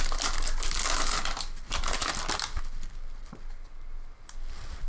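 A trading-card pack wrapper crinkling and tearing as it is ripped open, busy for about the first two and a half seconds, then only a few faint clicks.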